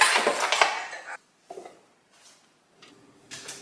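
Metal kitchenware clattering as stainless measuring cups and utensils are handled at a cutlery drawer, stopping abruptly about one and a half seconds in. After a near-silent gap, faint handling sounds follow with a steady low hum.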